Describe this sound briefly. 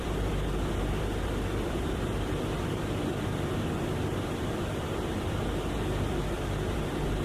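Steady, even hiss with a faint low hum underneath, unchanging throughout, with no distinct events.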